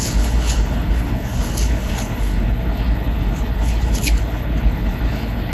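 Long acrylic fingernails scratching through coarse hair on a dry, flaky scalp, in short scratchy strokes at irregular intervals over a steady low rumble.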